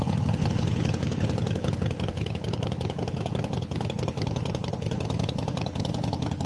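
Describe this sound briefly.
Harley-Davidson Sportster 1200 Forty-Eight's air-cooled V-twin running loud through its exhaust.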